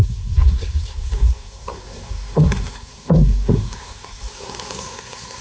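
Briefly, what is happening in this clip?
Canoe on calm water: paddle strokes and water moving against the hull.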